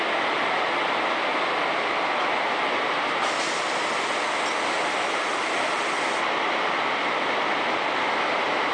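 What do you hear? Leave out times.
WAG-7 electric locomotives standing with their machinery running: a loud, steady whirring roar.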